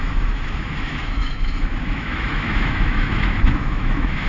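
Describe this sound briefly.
Wind buffeting the camera's microphone, and skis hissing over groomed snow, during a steady downhill run.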